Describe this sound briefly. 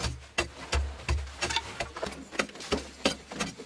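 Hand tools digging and scraping in packed earth, with loose soil being shovelled and thrown: a steady run of quick, irregular knocks and scrapes.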